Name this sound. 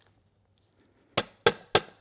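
mallet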